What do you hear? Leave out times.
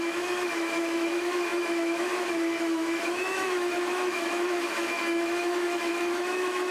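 Blendtec high-speed blender running hard, puréeing canned black beans and water into a creamy bean spread.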